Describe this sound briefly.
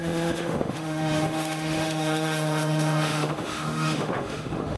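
Air-cooled VW Beetle race car engines.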